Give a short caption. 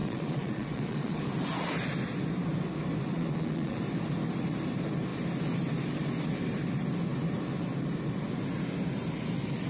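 Steady road noise inside a moving car: engine and tyres running evenly.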